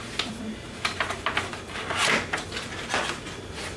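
Cardboard box of a ceramic knife set being handled and opened: scattered rustles, scrapes and taps, the loudest about two and a half seconds in.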